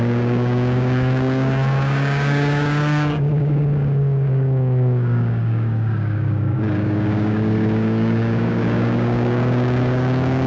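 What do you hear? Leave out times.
Small race car's engine heard from inside its cabin, running hard around an oval. It speeds up steadily down each straight.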